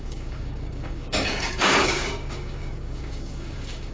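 A metal kitchen utensil clanks once, sharply, against hard dishware or metal about two seconds in, ringing briefly after a short rustle. A steady low hum runs underneath.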